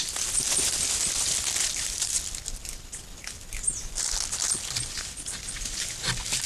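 South American coati walking through dry leaf litter close by: crackling, rustling footsteps in irregular bursts, loudest about four seconds in.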